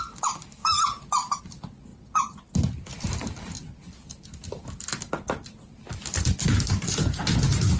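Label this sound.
squeaky toy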